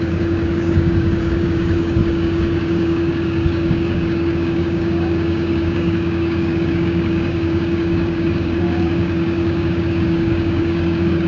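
A vehicle engine idling steadily, a constant hum with one strong, even tone.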